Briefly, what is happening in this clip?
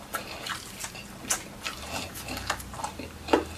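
A person chewing and biting fried chicken, with many small irregular clicks and crunches.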